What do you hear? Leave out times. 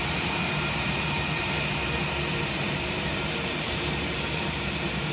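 Twin turbofan engines of an Airbus A320-family airliner running at idle as it taxis in to the gate: a steady jet roar with a constant high whine on top, unchanging throughout.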